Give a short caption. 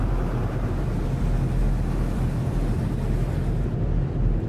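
Car wash tunnel machinery heard from inside the car's cabin: a steady low rumble of the spinning cloth brushes and equipment.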